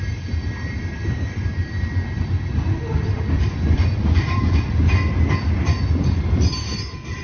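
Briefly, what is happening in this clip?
Coal train hopper cars rolling past close by with a steady low rumble of wheels on rail.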